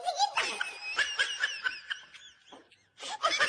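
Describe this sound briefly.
Laughter in repeated bursts.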